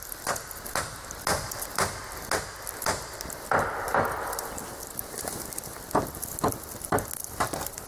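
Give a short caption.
Hammer driving nails into wooden boards.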